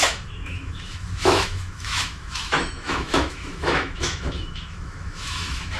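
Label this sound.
cordless drill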